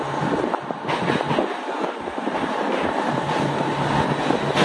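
Mumbai suburban local electric train running, heard from its open doorway: a steady rumble and rattle of wheels and carriage, with a few sharp clicks.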